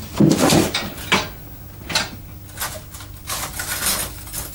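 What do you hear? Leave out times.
Kitchen handling sounds: scattered knocks and thunks of cupboard doors, drawers and crockery being moved.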